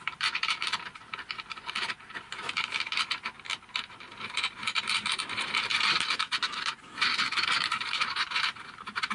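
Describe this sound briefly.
Rapid, scratchy clicking and scraping in several bursts, from hands working at the underside of a drill press's metal table.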